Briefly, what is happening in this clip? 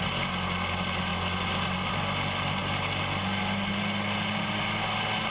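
Racing kart engine running hard at high revs, heard from on board.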